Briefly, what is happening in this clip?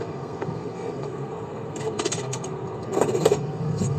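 Kitchen utensils and cookware clinking and clattering against each other over a steady hum.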